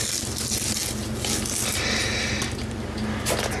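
Blue masking tape being peeled off a sneaker's painted midsole: a soft, papery ripping, with a short rip soon after the start and a longer, steadier peel about halfway through.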